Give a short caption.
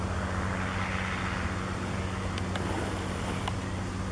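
John Deere tractor engine running steadily under load as it pulls a plough: an even low drone.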